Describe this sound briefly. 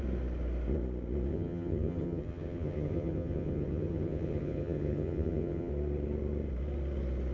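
Kawasaki ZX-10R's inline-four engine running at a steady speed.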